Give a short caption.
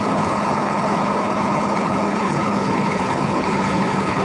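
Detroit Diesel Series 50 four-cylinder diesel of a 1996 Nova RTS transit bus, heard from on board while driving.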